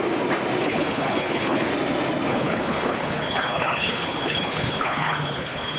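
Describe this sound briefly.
W class tram passing close by, its wheels rumbling steadily on the rails.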